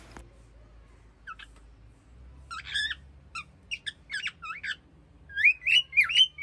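Cockatiels chirping: scattered short chirps, then a louder run of quick whistled notes that rise and fall, about two-thirds of the way through.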